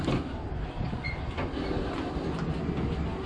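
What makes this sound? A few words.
tram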